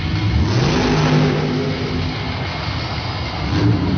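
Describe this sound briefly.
Monster truck's supercharged V8 revving hard as the truck accelerates across the dirt.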